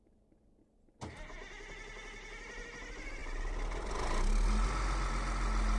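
Caterpillar 140M motor grader's diesel engine starting about a second in, then building up and settling into steady running with a deep rumble. It is a cold start after waiting on the glow plugs.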